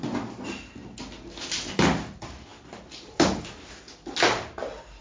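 Cardboard shipping box being opened by hand: packing tape tearing and the cardboard flaps rustling open, in a series of about five sharp rips and crinkles.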